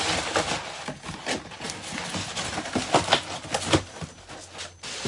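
Cardboard delivery boxes and packaging being handled: irregular rustling and scraping, with a few sharp knocks about three and four seconds in.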